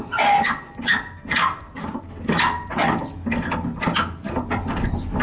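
Steel bull-bar retaining pin squeaking as it is turned by hand out of its threaded hole, in short repeated squeals about twice a second.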